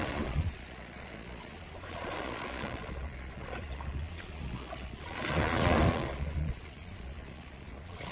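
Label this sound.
ocean waves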